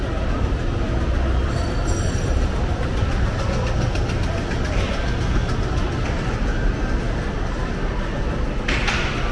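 Shopping-mall ambience: a steady low rumble with a murmur of distant voices, and a brief hiss about eight and a half seconds in.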